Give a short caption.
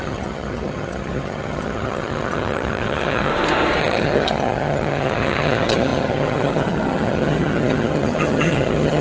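Car engine and road noise heard inside the cabin as the car pulls out and picks up speed.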